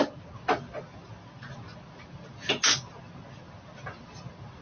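A few light, sharp clicks and taps from handling long artificial nail tips and a fine nail-art brush, with the loudest double click about three seconds in.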